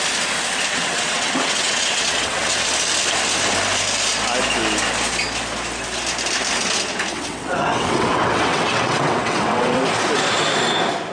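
A long line of nested metal shopping carts rolling and rattling over pavement, pushed by a battery-powered cart pusher. The clatter dies down near the end.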